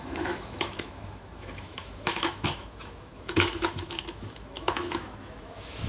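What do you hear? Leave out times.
Empty plastic bucket being pushed about and tipped over by a baby.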